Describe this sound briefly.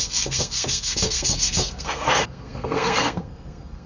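Hand rubbing and sanding in a workshop, over a steady low motor hum.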